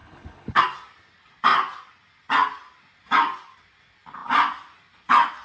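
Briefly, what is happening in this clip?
A few soft low thumps.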